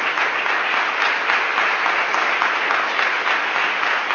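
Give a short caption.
Large audience applauding.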